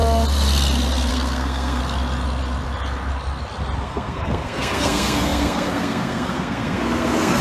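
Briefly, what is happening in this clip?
Heavy diesel trucks, including dump trucks and a cement mixer, passing close by with a deep engine rumble and tyre noise.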